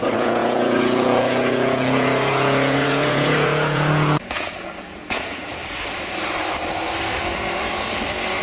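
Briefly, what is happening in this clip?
Lancia Delta Integrale rally car's turbocharged four-cylinder engine at full throttle, its pitch rising through the revs and dropping at each gearchange, with a few sharp cracks.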